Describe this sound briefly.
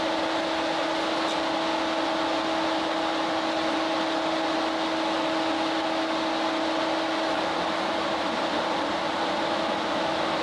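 A steady machine drone, an even whir with a constant low hum through it that never changes, and a couple of faint ticks.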